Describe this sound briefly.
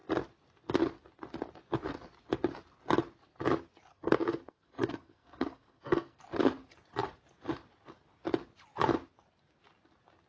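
Hard clear ice being crunched between the teeth.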